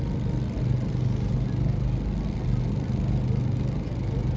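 Steady low mechanical hum, like an engine running at an even speed.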